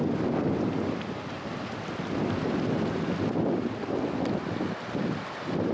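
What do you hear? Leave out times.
Wind buffeting the camera microphone.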